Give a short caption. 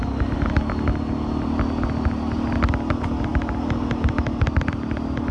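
ATV engine running under way on a rough dirt trail.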